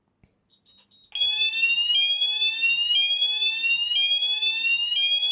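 C-Tech voice sounder on a Hochiki ESP addressable fire alarm sounding its medium sweep tone, a rising sweep repeating about once a second and starting about a second in. The garage smoke detector has gone into alarm from test smoke.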